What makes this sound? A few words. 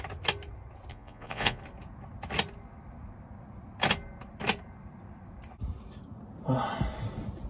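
clicks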